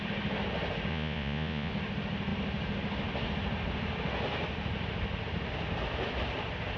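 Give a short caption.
Gujarat Sampark Kranti Express passenger train running at speed, heard from an open coach door: loud, steady wheel-and-rail running noise with rushing air.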